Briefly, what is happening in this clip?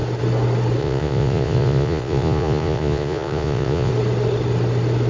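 HAUSCOOK FCH-D220 instant-ramen cooker running with a steady low hum while the ramen boils in its pot.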